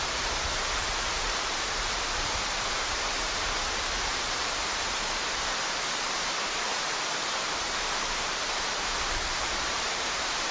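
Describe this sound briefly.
Steady, loud rushing of a waterfall, loud enough to drown out other sounds.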